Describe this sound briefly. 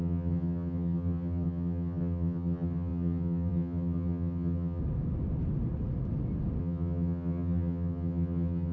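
Steady cabin noise inside an Airbus A320-232, its IAE V2500 engines and the airflow giving a constant low rumble with a faint even hum.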